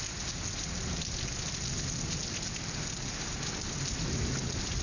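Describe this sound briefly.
Steady heavy rain falling, a dense hiss of many fine drops pattering on surfaces, with a faint low rumble coming and going underneath.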